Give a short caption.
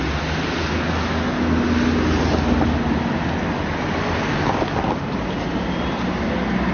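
Diesel engine of a tracked excavator working, its pitch rising and falling with the load, over a steady wash of mechanical noise.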